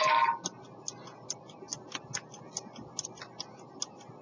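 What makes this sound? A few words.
pocket watch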